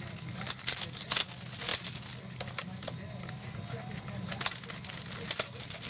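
Card packaging being handled and opened by hand: irregular clicks, taps and crinkling rustles, over a steady low hum.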